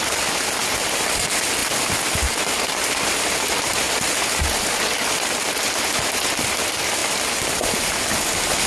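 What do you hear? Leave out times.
Steady rain falling on dense rainforest foliage, an even hiss with scattered louder drop ticks.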